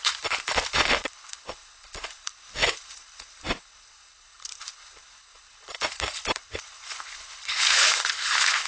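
A sharp click just after the start, then faint handling noise, and a louder rustle and scrape of book pages about eight seconds in as the book is swept close past the microphone.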